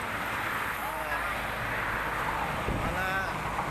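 Steady road noise, with wind on the microphone and passing vehicles and bicycles, as a pack of cyclists goes by. Faint voices are heard about a second in and again near three seconds in.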